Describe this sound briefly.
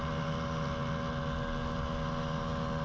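Small single-cylinder four-stroke pit bike engines running at a steady cruising speed, the pitch held level.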